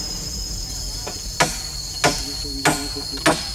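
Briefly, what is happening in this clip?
Insects shrilling steadily in the forest.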